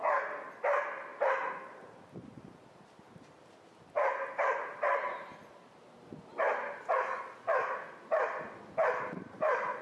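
A dog barking in runs of three to seven barks, about two barks a second, with short pauses between the runs.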